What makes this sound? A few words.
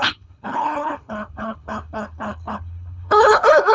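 rooster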